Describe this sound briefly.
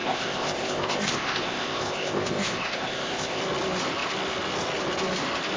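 Heidelberg Original cylinder die-cutting press running and cutting paper sheets: a steady, loud, rhythmic mechanical clatter of the feed, cylinder and grippers cycling.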